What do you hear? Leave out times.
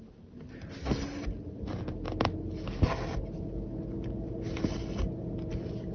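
Cross-stitch needle and embroidery floss being pulled through Aida cloth: several short rasping pulls.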